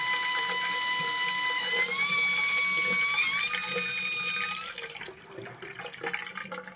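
Wall-mounted two-handle mixer tap whistling loudly with running water, a single high tone that steps up in pitch twice as the knob is turned. About five seconds in the whistle fades and only a quieter, crackling trickle of water is left, dying away as the tap is closed.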